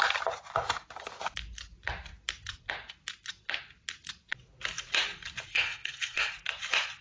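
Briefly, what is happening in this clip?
Paper origami pop-it bubbles being pressed in quick succession, giving a run of irregular crisp paper clicks and crinkles.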